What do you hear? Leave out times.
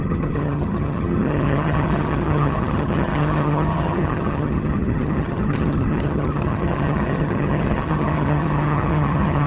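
Onboard sound of a USAC sprint car's V8 running hard on a dirt oval.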